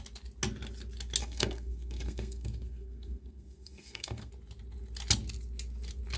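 Light, irregular clicks and taps of hard plastic action-figure parts handled in the fingers while a cord threaded through the figure's legs is pulled tight and knotted, over a low steady hum.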